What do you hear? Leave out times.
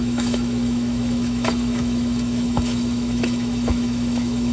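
Scattered light clicks and taps of a hand tool and a metal plug as the rear differential's fill plug is put back in, over a steady low hum.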